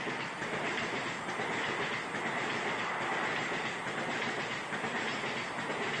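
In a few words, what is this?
train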